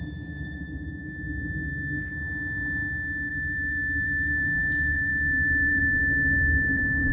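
Television score cue: a single high, pure tone held steadily over a low rumbling drone, slowly growing louder.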